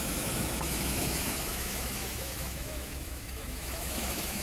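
Small waves washing onto a rocky shoreline, with a steady low wind rumble on the microphone.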